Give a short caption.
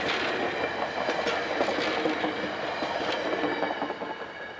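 Stainless-steel Budd passenger cars of a VIA Rail train rolling past close by, their wheels clicking on the rails over a steady rumble.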